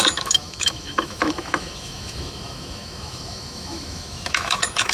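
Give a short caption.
Metal pipe wrenches clinking against a ball valve and each other as they are set and shifted while tightening the valve onto the pipe: scattered sharp clicks.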